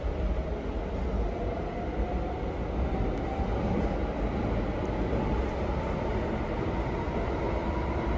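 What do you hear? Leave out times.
Driverless electric metro train running through a tunnel, heard from inside the carriage.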